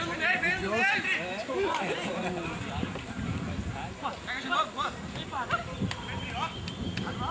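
Players shouting and calling out across an open football pitch, a jumble of short distant voices, with a few sharp knocks among them such as kicks of the ball.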